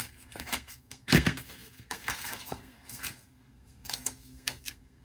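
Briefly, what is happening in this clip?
Paper sticker sheets being handled and a sticker peeled from its backing: faint scattered rustles and light clicks.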